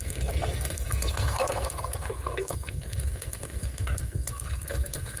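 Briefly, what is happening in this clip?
Wood fire in a small titanium firebox stove crackling, with irregular sharp pops and ticks scattered throughout, among some light rustling and crinkling.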